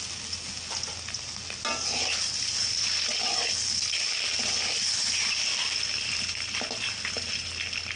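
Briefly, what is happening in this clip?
Whole boiled, peeled eggs frying in hot oil in a wok: a loud, steady sizzle with sharp pops of spitting oil.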